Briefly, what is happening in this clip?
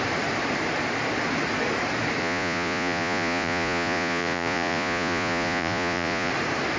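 Heavy rain pouring down in a steady downpour, an even, unbroken hiss.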